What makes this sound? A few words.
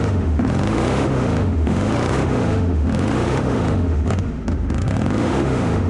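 motorcycle engine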